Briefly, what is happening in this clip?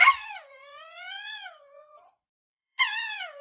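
Husky "talking": two drawn-out, howling calls that waver up and down in pitch, each starting loud.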